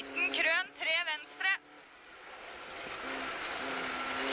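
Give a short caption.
Rally car engine heard from inside the cabin, pulling hard on a snowy stage.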